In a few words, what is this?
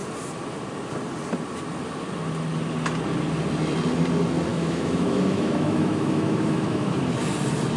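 car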